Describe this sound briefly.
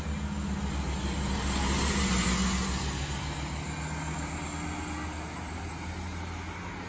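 Diesel city buses driving past with road traffic.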